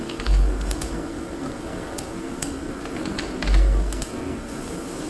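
Computer keyboard keys and mouse buttons clicking at an irregular pace, single scattered clicks over a steady low room hum.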